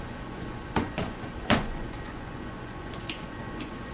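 A few light clicks and knocks of the vacuum cleaner's plastic wand fittings and nozzle being handled during assembly, the sharpest about two-thirds of a second after the first.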